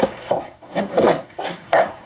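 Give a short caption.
Bench chisel paring thin shavings from the edge of a softwood board by hand, in a long run of short, uneven scraping strokes. It is cleaning away the last few small bumps to bring the surface flat.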